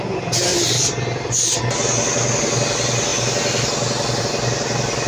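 Gravity-feed paint spray gun spraying a car roof. Two short, loud bursts of air hiss come first, then a steady spray hiss, over a low hum that pulses about twice a second.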